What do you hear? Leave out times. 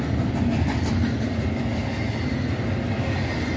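Double-stack intermodal freight train passing at close range, its loaded container well cars' steel wheels rumbling steadily on the rails without letting up.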